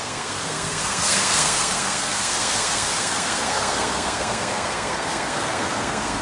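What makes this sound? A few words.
traffic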